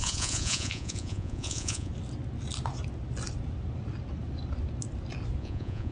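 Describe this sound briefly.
Close-miked chewing of a crispy fried egg roll.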